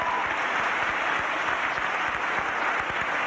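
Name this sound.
applause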